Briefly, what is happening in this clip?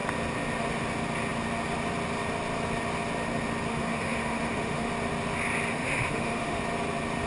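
V8-powered tunnel-hull jet boat running at speed over open water, engine and water rush going steadily.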